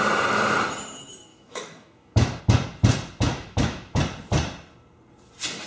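Someone banging on a garage door: a quick run of about seven loud bangs, a third of a second apart, with a couple more near the end. Before them, a steady machine whir cuts off about a second in.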